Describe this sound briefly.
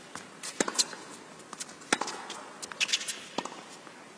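A long tennis rally.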